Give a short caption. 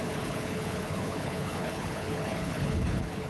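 Electric motor of a candy-pulling machine running steadily with a constant hum as its drum spins, winding strands of pulled sugar.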